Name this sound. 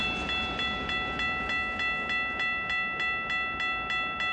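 crossing bell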